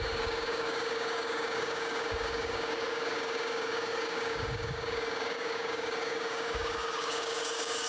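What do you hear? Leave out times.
Metal lathe running with a steady hum while an 11/16-inch twist drill, fed from the tailstock, bores through a cast iron wheel hub, with a few low thumps along the way.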